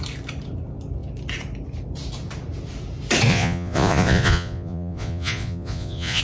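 Eggs being cracked into a stainless steel mixing bowl: sharp taps and shell cracking, with a loud cluster of knocks about three to four seconds in and a smaller one near the end.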